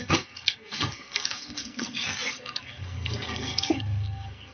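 Hands handling and turning a cardboard box of a stand fan: a few knocks and taps in the first second, then rubbing and scraping of cardboard with a low rumble near the end as the box is shifted.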